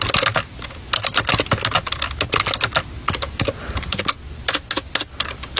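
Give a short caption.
Rapid, continuous keyboard typing.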